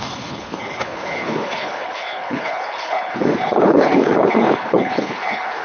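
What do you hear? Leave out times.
Railway level crossing alarm ringing, two-tone bell strokes repeating at an even pace, which warns of an approaching train.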